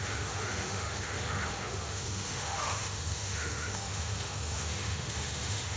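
Handheld shower running steadily, water spraying onto a wet dog and the bathtub.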